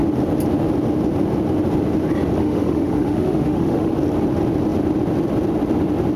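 Steady cabin noise inside a Boeing 737-700 in climb: the drone of its CFM56-7B turbofan engines and the rush of air past the fuselage, with a constant low hum running through it.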